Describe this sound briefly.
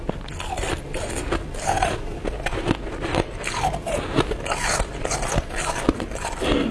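Chewing and crunching of a mouthful of crunchy white freezer frost ice close to a clip-on microphone: a continuous run of many small crisp crunches and crackles.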